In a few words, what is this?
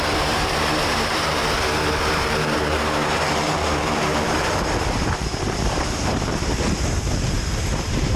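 aircraft engine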